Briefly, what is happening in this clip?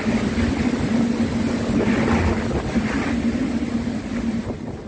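Typhoon wind gusting hard and buffeting the microphone.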